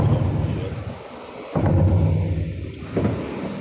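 Thunder rumbling: a low rumble that eases off, then a second, sharper peal about two seconds in that dies away over a second or so.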